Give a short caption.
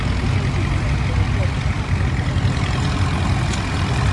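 Tractor engine running steadily under the load of a plough: a constant low engine note with no changes in pace.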